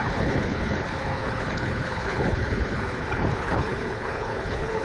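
Wind buffeting a handheld phone's microphone on a mountain bike rolling fast along an asphalt road: a steady, heavy rushing noise.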